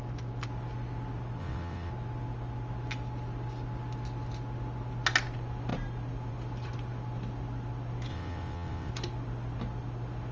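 Light handling sounds over a steady low hum and a faint steady tone: a few faint clicks and taps as whole cloves are pushed into an onion and the onion pieces are set into a metal stockpot of raw chicken, the clearest tap about five and a half seconds in.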